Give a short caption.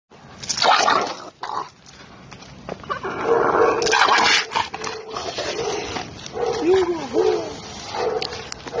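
American Bully dog growling and snarling in uneven bursts, mixed with people's voices.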